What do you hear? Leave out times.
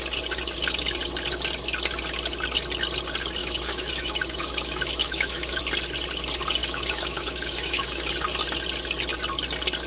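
Aquarium air bubbler: a steady stream of bubbles rising from an airline and breaking at the water surface, a continuous bubbling and splashing hiss with many tiny pops, over a steady low hum.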